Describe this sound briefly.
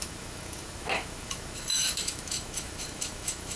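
Small metal pieces of a nesting screwdriver set clicking, clinking and scraping against each other as they are handled and fitted together.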